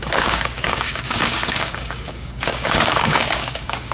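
Crinkly package wrapping being handled and opened, in several short crackling bursts.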